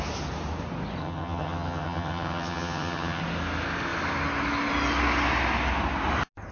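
Street noise outdoors: a motor vehicle's engine running and a steady low rumble of traffic. The sound drops out completely for a moment near the end.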